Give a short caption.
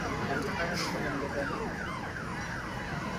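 A large crowd of football spectators shouting and calling out all at once, many voices overlapping in falling calls over a steady background rumble.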